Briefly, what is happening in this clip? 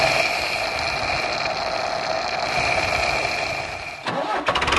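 Small electric motor whirring steadily as it spins the blades of a miniature model chaff cutter chopping green leaves.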